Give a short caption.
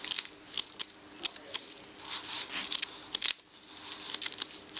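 Card pages of a postcard colouring book being turned by hand one after another: paper rustling with many quick flicks and ticks, over a steady low hum.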